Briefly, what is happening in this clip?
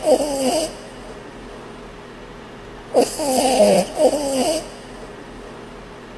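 A small wiry-coated dog snoring in its sleep.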